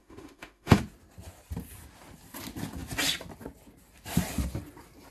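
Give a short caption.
Cardboard shipping box being opened by hand.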